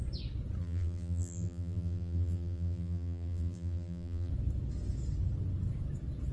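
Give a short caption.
Steady low rumble.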